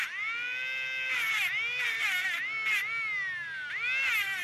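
A mini DC-motor cordless angle grinder whining at high speed, its pitch repeatedly sagging and climbing as a small steel tool tip is pressed against the spinning disc and eased off. A scratchy hiss of grinding comes in at the moments of contact.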